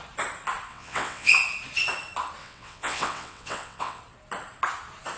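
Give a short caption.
Table tennis rally.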